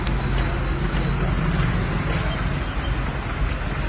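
Steady low rumble of a vehicle engine running, with road noise.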